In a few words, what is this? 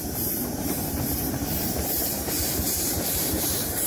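steam locomotive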